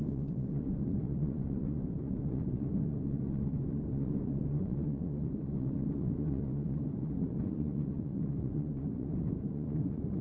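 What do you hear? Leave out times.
Steady cabin noise of an Airbus A321neo airliner in flight: a constant low rush of engine and airflow noise with a faint steady hum.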